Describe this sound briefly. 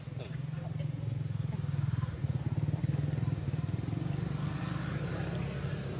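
Low rumble of a passing motor vehicle.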